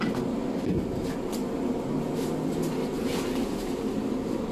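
A couple of light clicks and then one sharp knock about a second in, from foil plates and a plastic container being handled while fuchka is assembled, over a steady background hum.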